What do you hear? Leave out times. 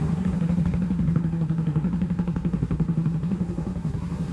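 A 2008 Harley-Davidson Road King's Twin Cam 96 V-twin idling steadily through aftermarket Vance & Hines exhaust pipes, with the loping pulse typical of a Harley.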